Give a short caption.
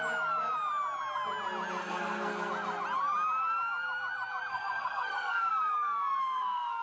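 Several fire truck and ambulance sirens sounding at once as the vehicles pass, slow wails and fast yelps overlapping.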